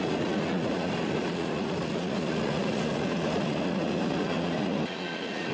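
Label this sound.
freight train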